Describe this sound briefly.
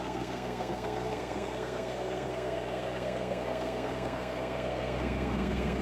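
Kubota KX36 mini excavator's diesel engine running steadily while the hydraulic arm, bucket and slew are worked.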